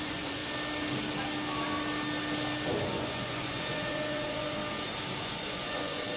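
Fiber cement board grooving and slot-milling machine line running steadily, a loud machine roar with a constant motor whine. A low hum in it stops about three seconds in.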